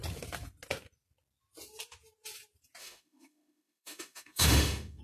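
A few faint knocks and rustles, then one loud thud about four and a half seconds in with a short boomy tail.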